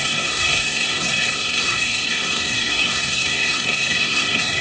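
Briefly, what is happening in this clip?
Kalamazoo DS10 10-inch disc sander grinding a rusty steel bar held against its abrasive disc.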